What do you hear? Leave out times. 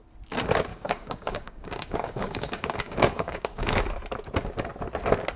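Plastic stand-up pouch of granulated erythritol crinkling and rustling as it is handled and a measuring cup is scooped into it.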